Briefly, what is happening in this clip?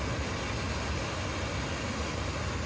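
Steady rushing noise with a heavy low rumble and no distinct events.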